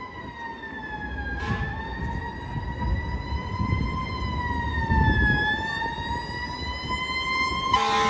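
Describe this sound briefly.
Fire apparatus siren wailing in slow rises and falls.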